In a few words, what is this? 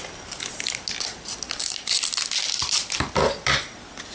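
booster pack wrapper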